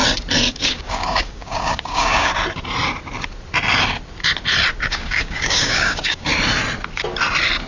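Edge beveler shaving the corners off the edges of vegetable-tanned leather: a run of short, faint scraping strokes.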